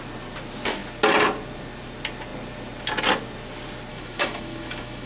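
Scattered light clicks and taps of a screwdriver and screws against the sheet-metal frame of an HP LaserJet 4250 printer as the swing plate's three screws are put back in. The sharpest tap comes just over a second in.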